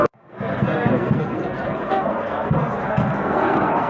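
Heavy boots of a squad of riot police marching on paving stones, irregular low thuds, with voices in the background. The sound cuts out briefly a moment after the start.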